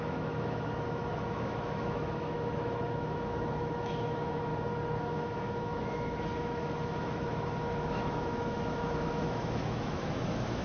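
Straddle-beam monorail trains running on an elevated concrete guideway. There is a steady rumble from the rubber tyres and a steady electric whine in several tones, which stops about nine seconds in.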